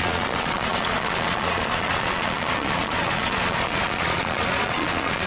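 Hot oil bubbling and sizzling steadily around rice-flour murukku freshly dropped in to deep-fry, with a short sharp knock at the very start as a piece goes in.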